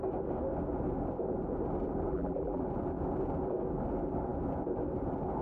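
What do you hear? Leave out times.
JR Central 311 series electric train (KuMoHa 311 motor car with MT61 traction motors) heard from on board running at steady speed: an even, loud rumble of wheels and running gear, with a faint steady hum over it.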